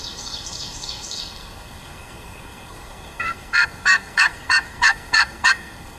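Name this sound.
turkey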